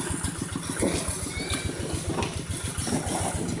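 Two-wheel hand tractor's single-cylinder diesel engine running as it pulls a loaded trailer, with a fast, even chugging beat.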